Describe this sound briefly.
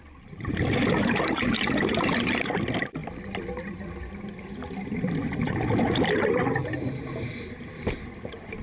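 Scuba diver's regulator breathing underwater.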